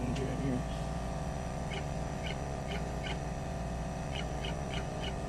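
CHMT36VA pick-and-place machine's built-in vacuum pump running with a steady hum, and two runs of four faint ticks from the placement head.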